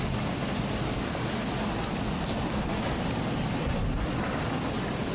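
Wind buffeting the microphone in an uneven low rumble, over which an insect trills steadily at a high pitch, about seven or eight pulses a second, dropping out briefly a little past halfway.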